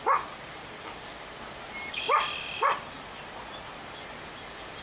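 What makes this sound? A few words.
dog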